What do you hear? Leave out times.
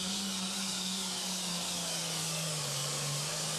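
Turbocharged International diesel pulling tractor under full load, dragging a weight-transfer sled.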